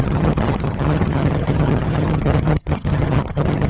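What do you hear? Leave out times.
FPV racing quadcopter's T-Motor F60 1950kv motors and 5-inch props, a loud, distorted buzz whose pitch rises and falls with throttle, cutting out briefly several times.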